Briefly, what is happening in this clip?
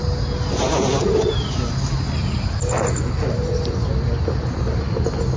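Outdoor insect chorus: a steady high drone over a low, even rumble.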